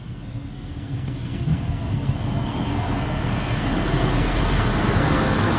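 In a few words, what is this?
diesel train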